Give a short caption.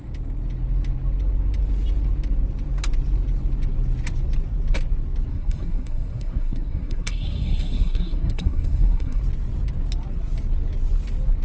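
A car driving on a city road, heard from inside the cabin: a steady low rumble of engine and road noise, with small clicks and rattles.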